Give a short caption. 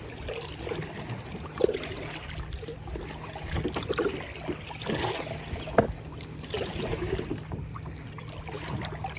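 Kayak being paddled: irregular splashing of paddle strokes and water lapping at the hull, with a few sharp knocks.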